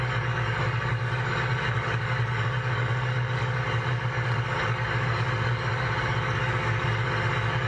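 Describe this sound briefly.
Open-wheel race car's engine heard close up from a camera mounted on the car, running at low revs as the car rolls slowly to a stop.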